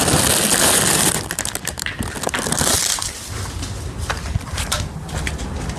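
Hand-held phone microphone rubbed and knocked by fingers: a loud crackling rustle for about a second and a half, then quieter scattered clicks and knocks of handling.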